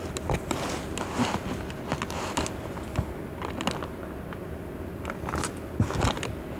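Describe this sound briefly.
Close handling noises of a plastic baby doll and its clothes.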